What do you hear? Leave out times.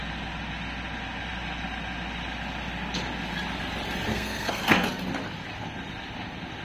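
Diesel engine of an ACE mobile crane running steadily as the crane lowers a huge tank onto its side.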